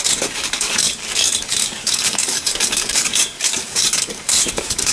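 Pony-drawn wheelchair carriage rattling and jolting over a rough, leaf-strewn woodland track: a dense, irregular run of clicks and knocks.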